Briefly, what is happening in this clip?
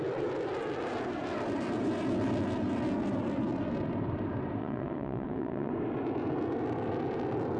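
F-22 Raptor's twin jet engines roaring as the fighter flies overhead, the pitch of the roar sweeping as it passes.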